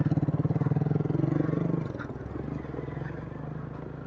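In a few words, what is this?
motorcycle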